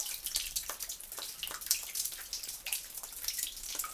water trickling through the rocks in the narrow, low tunnel.